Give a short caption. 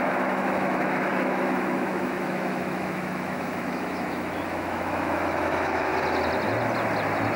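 Diesel engine of a truck and trailer loaded with sawn timber, running under load as it passes, over tyre and road noise.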